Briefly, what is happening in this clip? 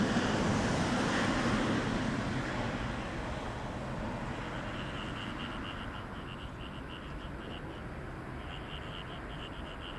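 Airbus A330-300 airliner taking off and climbing overhead at take-off thrust.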